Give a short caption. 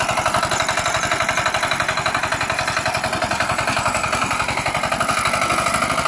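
Kuliglig hand tractor's single-cylinder engine running steadily while it pulls a plow through wet soil, with a fast, even chugging beat.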